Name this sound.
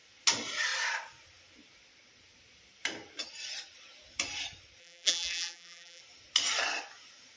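slotted spoon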